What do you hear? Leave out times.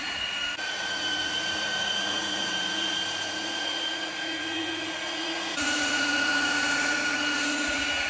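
Electric rotary polisher running steadily with a spinning pad on car paint: a motor whine over a hiss.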